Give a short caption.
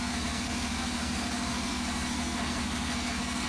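Vertical band saw running steadily with a constant hum while its blade cuts through a slab of hard teak wood.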